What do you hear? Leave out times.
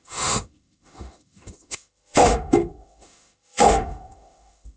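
Hand work on wood.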